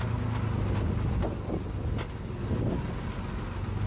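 Diesel engine of heavy earthmoving equipment running steadily, with several sharp knocks now and then.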